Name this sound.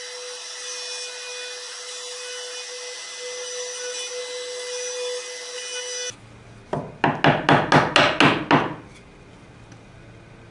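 power tool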